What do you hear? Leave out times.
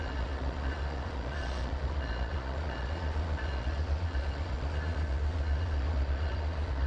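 Diesel freight locomotives approaching at low speed: a heavy, steady engine rumble under a high whine and squeal.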